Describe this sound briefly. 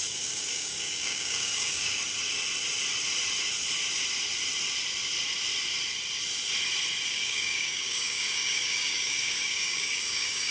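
NBC-288 inverter plasma cutter cutting a steel sheet: the plasma arc and torch air make a loud, steady hiss that starts a moment in and holds evenly.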